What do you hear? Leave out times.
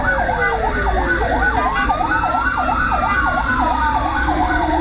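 Fire engine sirens.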